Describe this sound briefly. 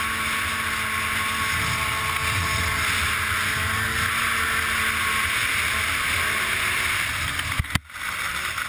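Polaris Indy 500 snowmobile's two-stroke engine running at speed over wind and track noise.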